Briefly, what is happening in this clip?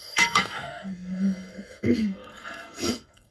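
Close-up chewing and lip-smacking as barbecued pork is eaten by hand, a run of short wet clicks and smacks, with an occasional clink of dishes.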